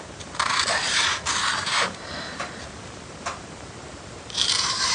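Tip of an oil-based gold paint pen scratching across paper as small heart outlines are drawn, in two short strokes: one from about half a second to two seconds in, another near the end.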